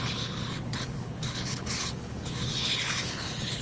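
Marker pen drawn across cardboard in several strokes: a soft scratchy hiss, with short breaks about a second in and just after two seconds.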